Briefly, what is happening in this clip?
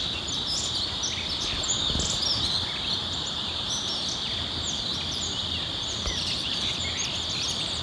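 A dawn chorus of crickets in woodland: a steady, slightly pulsing high trill.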